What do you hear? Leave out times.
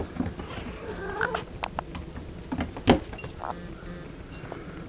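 Kittens play-fighting on a hardwood floor: irregular bumps and thumps of their bodies and paws hitting the wood, with sharp claw clicks.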